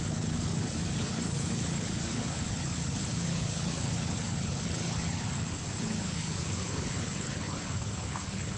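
Steady low engine-like hum with a constant thin high-pitched whine above it.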